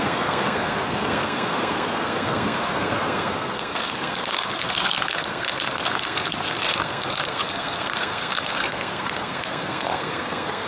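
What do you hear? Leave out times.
Steady rushing outdoor noise throughout.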